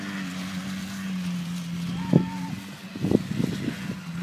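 A quad bike's engine running at a steady pitch, with a sharp knock a little over two seconds in and a few shorter knocks about a second later.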